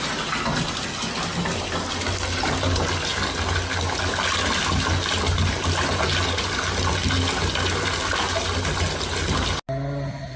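Water running steadily, a dense rushing noise that cuts off suddenly near the end.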